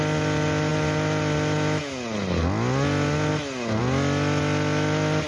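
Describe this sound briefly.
Tanaka 22 cc two-stroke brush cutter engine being test-run and revved.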